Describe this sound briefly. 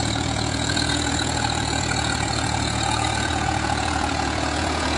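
Diesel tractor engine running and revving, its pitch rising and falling again and again.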